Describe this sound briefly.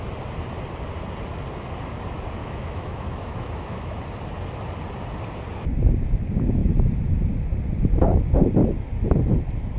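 A passenger train running along the track by the lake.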